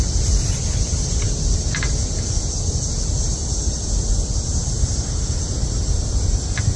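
A steady high-pitched insect chorus, with a steady low rumble beneath it and a couple of faint ticks.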